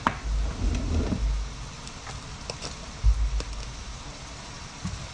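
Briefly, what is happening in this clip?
Chopped onion and ginger sizzling gently in oil in a frying pan over a gas flame, a steady hiss.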